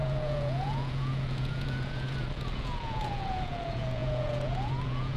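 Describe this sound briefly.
Fire truck siren sounding a slow wail.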